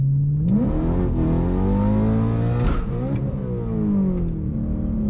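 BMW E92 M3's V8 heard from inside the cabin under hard acceleration: the engine pitch climbs steeply from about half a second in, drops sharply at a gear change about two and a half seconds in, climbs again, then eases off to a steady pitch near the end.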